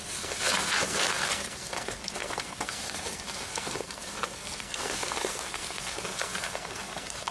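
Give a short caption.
Paper sack of Quikrete concrete mix crinkling and rustling as it is handled and emptied into a plastic bucket, with irregular scraping and pouring noises.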